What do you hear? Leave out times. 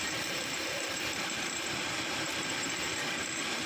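Wood lathe running while a hand-held chisel cuts into a spinning wooden blank. The steady scraping hiss of the tool on the wood mixes with the noise of the running machine.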